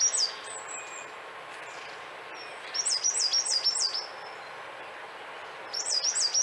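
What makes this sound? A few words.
songbird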